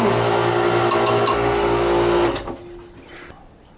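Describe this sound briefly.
Steady machine hum with scattered clicks and knocks.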